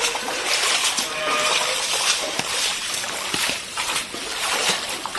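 Shallow floodwater on a paved lane splashing and dripping, with many small scattered ticks of drips and splashes.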